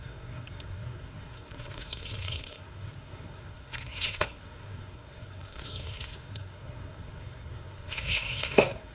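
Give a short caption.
Small toy cars rolled and set down on a hard stone floor.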